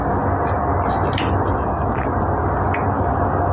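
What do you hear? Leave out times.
An orange being peeled by hand.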